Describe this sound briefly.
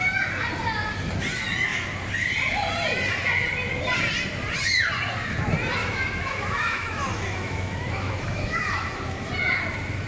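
Many young children's voices overlapping as they play, with chatter and calls throughout, over a steady low hum.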